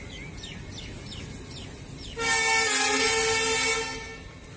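Locomotive horn sounding one steady blast of about two seconds, starting a little over two seconds in, over low platform noise.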